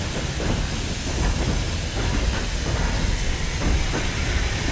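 Steam tank locomotive 47298, an LMS Fowler 3F 'Jinty' 0-6-0T, running slowly into the platform with steam hissing, a low rumble and scattered light knocks. It grows steadily louder as it approaches.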